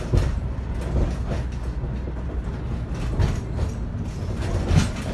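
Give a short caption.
Inside the cab of a vehicle driving on a road: a steady low engine and road rumble with frequent irregular rattles and knocks from the cab.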